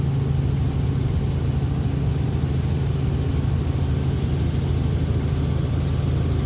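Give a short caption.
Robinson R44 Raven II helicopter in cruise flight, heard from inside the cabin: its Lycoming IO-540 piston engine and rotor make a steady, unbroken drone with a low hum.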